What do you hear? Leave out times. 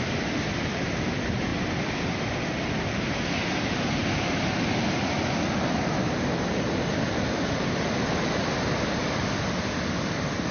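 Steady rushing noise of ocean surf breaking and washing up a sandy beach, mixed with wind rumbling on the microphone.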